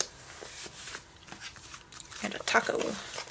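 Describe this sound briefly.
Paper sticker sheets crinkling and rustling as stickers are peeled off their backing and pressed onto notebook pages, with scattered light clicks and taps.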